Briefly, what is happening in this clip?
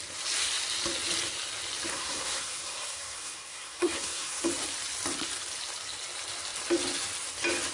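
Thick chicken masala sizzling in a nonstick kadai as it is stirred with a slotted spatula, over a steady faint hiss.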